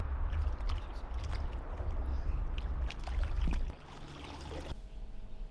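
Sea water sloshing and splashing around people wading in, over a heavy low rumble on the microphone. It breaks off suddenly about five seconds in to a quieter room with a faint steady hum.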